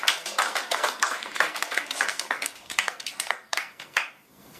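Small audience applauding, a patter of hand claps that dies away about four seconds in.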